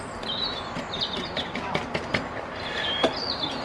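Small clicks and scrapes of a screwdriver prying the rubber dust seal out of a 2003 Honda VFR800's front wheel hub, with birds chirping in the background.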